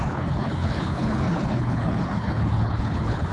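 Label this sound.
traffic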